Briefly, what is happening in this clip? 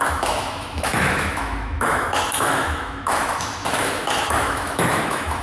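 Table tennis ball being played in a drill.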